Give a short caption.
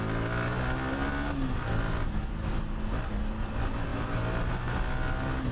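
Sport motorcycle's engine accelerating.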